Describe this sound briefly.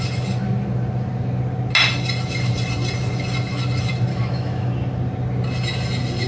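Oil being brushed onto metal idli mould plates: several spells of soft brushing strokes on the metal.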